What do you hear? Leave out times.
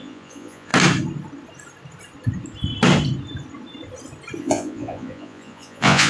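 Plastic water bottle being flipped and landing on a tiled floor.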